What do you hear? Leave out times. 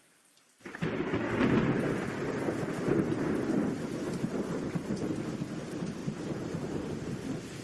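A long roll of thunder over rain.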